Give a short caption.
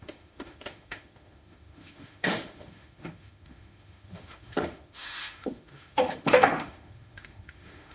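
Foil-backed vibration-damping sheets being handled, flexed and pressed by hand onto a car door's bare metal inner panel.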